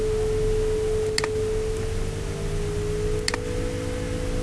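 A steady hum at one pitch that wavers and splits into two close pitches about halfway through, with two sharp computer mouse clicks, one about one and a half seconds in and one near the end.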